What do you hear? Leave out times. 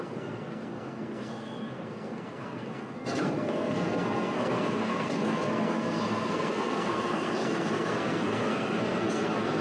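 Onboard running sound of a JR East E233 series electric train, heard in motor car MoHa E233-7433.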